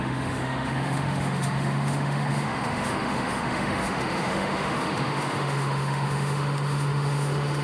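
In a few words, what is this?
truck engine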